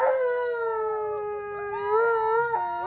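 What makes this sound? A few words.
dog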